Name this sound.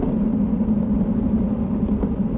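wind noise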